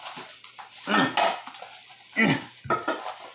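Household items and packaging being handled and moved about, giving a few short clatters and rustles.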